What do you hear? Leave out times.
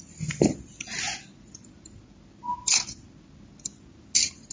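Scattered small clicks and soft rustles of hands handling small plastic toys and tape.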